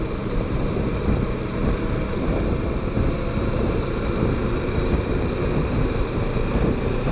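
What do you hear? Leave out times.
Kawasaki Versys 650 parallel-twin engine running while cruising on the road, heard from the rider's helmet camera, with wind rush on the microphone. The engine note holds fairly steady and climbs slowly.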